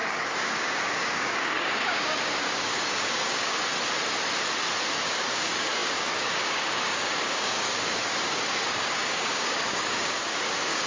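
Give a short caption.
Heavy downpour: a loud, steady rush of rain.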